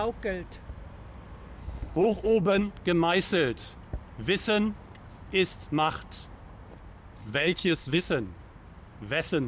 Echos unter der Weltkuppel 02 Wissen ist Macht